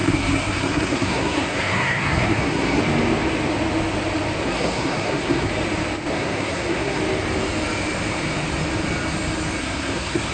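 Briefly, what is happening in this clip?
Steady machine hum with an even hiss over it.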